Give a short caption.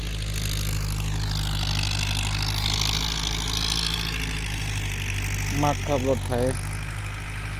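Ford farm tractor engine running with a steady low drone.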